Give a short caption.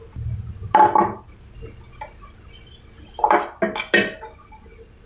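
Steel kitchenware handled on a counter: two short scraping rustles in a steel bowl.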